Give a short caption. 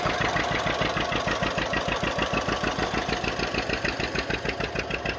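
1958 John Deere 620's two-cylinder engine running with a popping exhaust beat.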